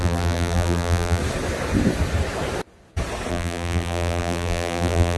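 Wind buffeting the microphone over the wash of surf on a sand beach, with a short drop to silence about two and a half seconds in.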